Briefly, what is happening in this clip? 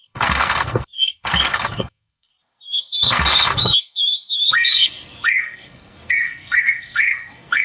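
Wild birds calling: runs of quick, high chirps broken by short pauses.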